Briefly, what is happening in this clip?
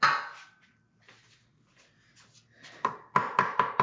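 Hammer tapping on a 1939 Ford transmission to work a stuck part loose. A few light clinks come first.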